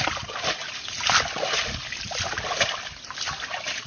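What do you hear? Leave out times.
Wet mud and water sloshing and splattering as handfuls are scooped out of a waterlogged hole and thrown aside.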